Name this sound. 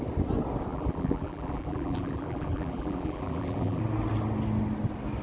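vehicle engine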